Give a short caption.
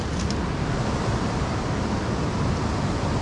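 Steady rush of a river running over rocky rapids.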